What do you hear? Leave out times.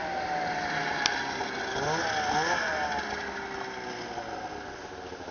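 Arctic Cat ZR600 snowmobile's two-stroke engine revving up and down again and again as the sled plows a fresh trail through deep powder.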